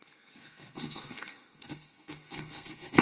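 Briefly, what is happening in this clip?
Large chef's knife sawing down through a whole pineapple's tough rind, strip after strip: a rasping, scraping cut on each stroke, several of them ending in a sharp knock, about seven in all.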